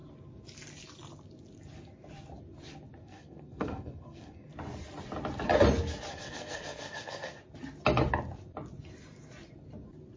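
Silicone spatula stirring and scraping black chickpeas, onion and tomato around a non-stick frying pan, in irregular bursts of rubbing. The stirring is densest and loudest from about four and a half to seven and a half seconds in.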